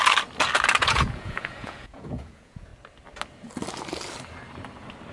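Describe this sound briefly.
A car tyre crushing a series of objects in several separate bouts.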